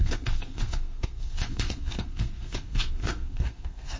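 Tarot cards being shuffled by hand: a quick, irregular run of soft card clicks and flicks.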